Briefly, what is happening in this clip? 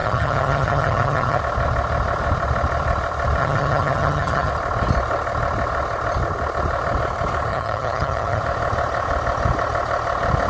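Heavy diesel engine idling steadily, an unbroken engine drone with a low rumble underneath.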